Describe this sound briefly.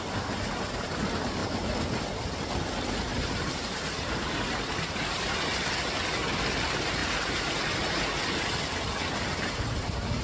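Small waterfalls on a rocky stream pouring into a pool: a steady rush of falling water.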